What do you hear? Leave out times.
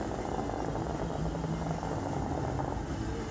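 The Dubai Fountain's water jets shooting up and spraying down into the lake: a steady, dense rushing noise.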